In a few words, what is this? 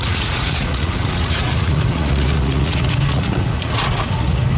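traffic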